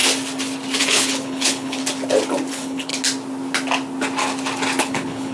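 Paper and craft materials being handled at close range: irregular rustles, crinkles and small scratches, over a steady low hum.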